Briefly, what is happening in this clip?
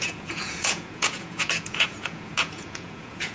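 Light clicks and ticks from handling a small plastic spool of thin enamelled copper jumper wire while unreeling a strand from it.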